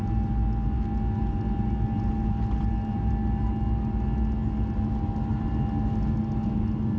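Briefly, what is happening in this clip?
Boeing 737-800's CFM56-7 turbofan engines at takeoff and climb thrust, heard inside the cabin at a window seat over the wing: a loud, steady roar with a constant low hum.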